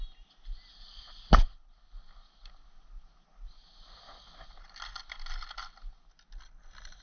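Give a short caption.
Hands working fishing line and tackle close to the microphone while tying a knot: rustling and scraping.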